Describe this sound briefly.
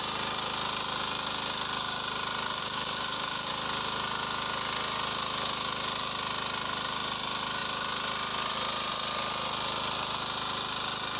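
Power weeder's engine running steadily at an even speed as the machine tills soil to form beds.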